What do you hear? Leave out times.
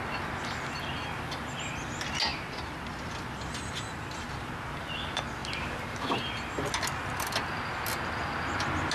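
Occasional sharp metallic clicks as the brake caliper's mounting bolts are handled and started by hand.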